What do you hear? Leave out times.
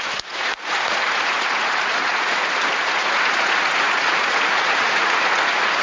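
Audience applauding.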